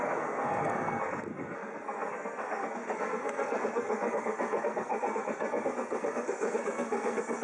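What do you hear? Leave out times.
A BR Standard Class 9F 2-10-0 steam locomotive, 92214, working past with a train, its exhaust beating in a fast, steady rhythm.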